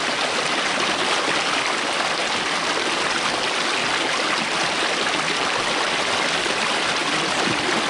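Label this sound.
stream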